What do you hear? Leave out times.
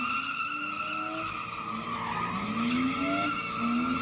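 Car doing donuts: a continuous tyre squeal that wavers slightly in pitch.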